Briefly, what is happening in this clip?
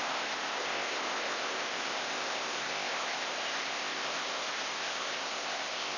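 Whitewater river rapids rushing over rocks: a steady, unbroken roar of water.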